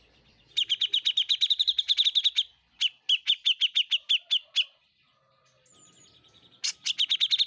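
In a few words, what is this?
bulbul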